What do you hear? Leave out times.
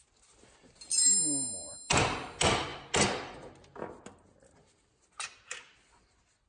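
Hammer blows on the front hub and steering knuckle of a Yamaha Grizzly 660 ATV, knocking the seized parts loose.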